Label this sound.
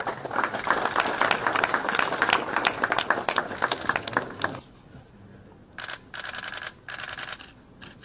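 camera shutter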